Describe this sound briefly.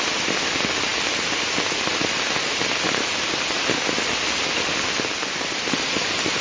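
Steady rain falling onto standing water and shrub leaves, a dense, even hiss of countless drops striking the water's surface.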